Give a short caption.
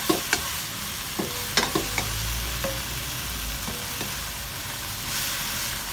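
Shrimp and garlic frying in a nonstick wok: a steady sizzle, with a wooden spatula scraping and knocking against the pan in irregular clicks as it stirs.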